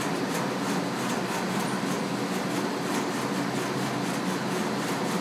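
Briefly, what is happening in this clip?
Rotating wooden dyeing drum running, garments and dye liquor tumbling inside: a steady mechanical rumble with constant fine clatter.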